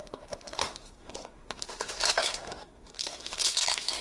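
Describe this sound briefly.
A crinkly plastic blind-bag wrapper being crumpled and opened by hand.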